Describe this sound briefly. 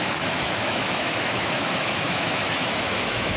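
Steady rushing of a rocky woodland stream cascading over stones, an even, unbroken wash of water noise.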